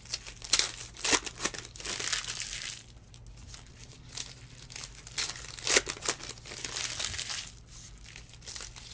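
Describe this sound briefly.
Foil trading-card pack wrappers being torn open and crumpled by hand, in repeated crinkling bursts with short pauses between.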